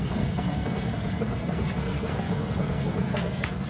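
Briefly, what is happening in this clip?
Blacksmith's forge furnace running with a steady low rumble, with scattered sharp clicks throughout.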